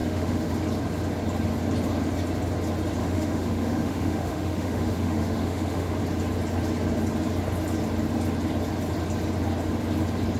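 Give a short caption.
Aquarium water bubbling steadily as a curtain of air bubbles rises through the tank, over a steady low hum.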